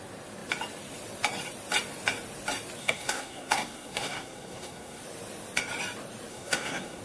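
Metal spoon scraping and knocking against a non-stick frying pan while stirring onions and tomatoes, over a steady faint sizzle of frying. About a dozen strokes come in a busy run through the first half, then a short pause and a few more near the end.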